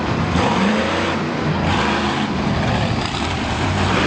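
Monster truck engine revving hard over and over as the truck drives over dirt jumps, its pitch rising and falling with each surge.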